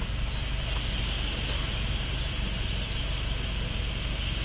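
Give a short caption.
Steady hiss of fire hoses spraying water onto a burning bus, over a constant low engine rumble.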